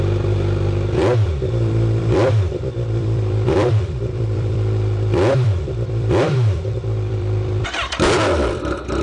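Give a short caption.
Very loud 2010 Kawasaki Z1000 inline-four exhaust through Vance & Hines Urban Brawler slip-on mufflers with no silencer inserts, idling on the stock headers with about five quick throttle blips.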